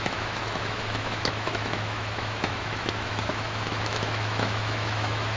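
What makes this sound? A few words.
rain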